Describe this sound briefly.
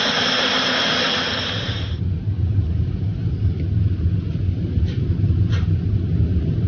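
Ice cubes and cooked black beans clattering into a plastic blender jar.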